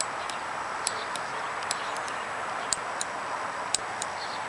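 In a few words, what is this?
button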